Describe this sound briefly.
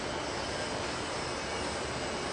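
Steady rumbling running noise of a moving vehicle heard from inside.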